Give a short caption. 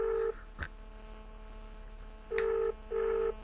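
British telephone ringing tone heard down the line while a call is placed.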